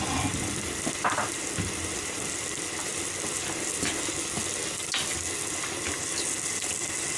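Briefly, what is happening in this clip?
Steady hiss of a small lidded aluminium egg-binding pan cooking pot-au-feu and egg on a high gas flame, with a few sharp clicks.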